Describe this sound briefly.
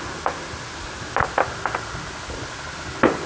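Aerial firework shells bursting far off, heard as about six sharp, separate bangs.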